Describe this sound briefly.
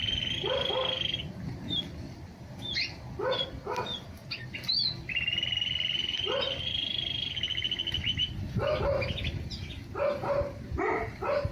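Caged crossbills, common crossbill and parrot crossbill, calling.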